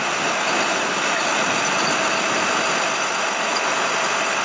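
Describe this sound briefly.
Bucket truck running steadily with several steady whines.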